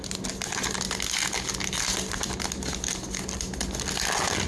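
Baseball card pack wrapper from a 2021 Topps Heritage blaster box crinkling as it is torn open by hand, with a burst of louder crackling near the end.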